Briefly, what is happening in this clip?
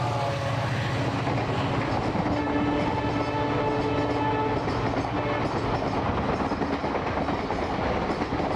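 EMD WDP4 diesel locomotive sounding its horn as it passes at speed, the pitch falling as it goes by.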